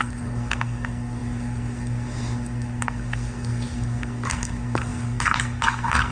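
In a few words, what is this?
test leads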